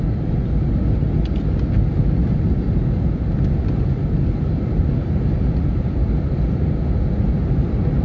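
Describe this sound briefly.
Steady low rumble of a car on the move, with engine and road noise and an even hum.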